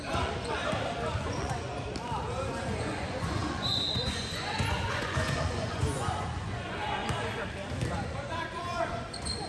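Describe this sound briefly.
Basketball dribbled on a gym floor, with players and spectators calling out across a large gym.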